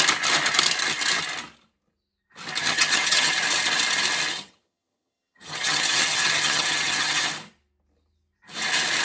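Thermomix blitzing pitted medjool dates in four short bursts of about two seconds each, with a second's pause between them; the blades chop the dates at high speed. The first burst starts with a rattling of date pieces being thrown against the bowl.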